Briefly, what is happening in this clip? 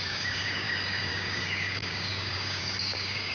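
Small birds chirping and twittering in many quick, short calls, in two busier spells. Under them run a steady high tone and a low hum.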